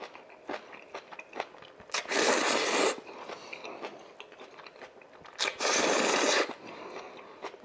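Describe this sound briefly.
A person eating Chapagetti black-bean noodles with chunks of beef sirloin.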